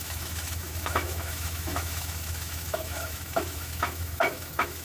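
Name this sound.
dishes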